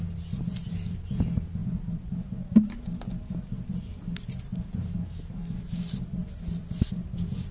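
Green chillies being slit and sliced by hand against a bonti, the upright fixed kitchen blade: scattered soft crisp cuts and rustles, with one sharp click about two and a half seconds in. A steady low hum runs underneath.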